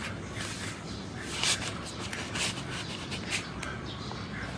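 Worn cardboard record sleeve handled and turned over in the hand: papery rubbing and a few short scrapes, the loudest about one and a half seconds in.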